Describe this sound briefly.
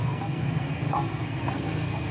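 Metal spoon and fork clinking now and then against a ceramic plate while tossing a leafy sweet potato leaf salad.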